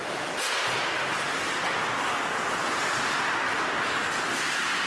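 Steady rushing noise of ice hockey play on an indoor rink, with a brief scraping hiss of skates on the ice about a second in.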